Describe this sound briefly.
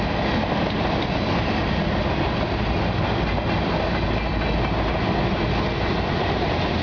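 Freight cars of a mixed manifest train rolling past close by: a loud, steady rumble and clatter of steel wheels on the rails.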